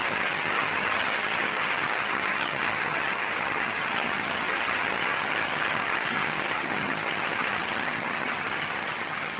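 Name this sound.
applause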